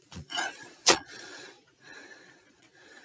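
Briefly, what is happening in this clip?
Footsteps thudding on a wooden staircase during a stair workout: several separate thuds.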